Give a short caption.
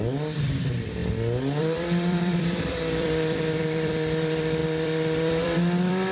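Kawasaki Z750 inline-four engine running through an Akrapovic carbon slip-on exhaust.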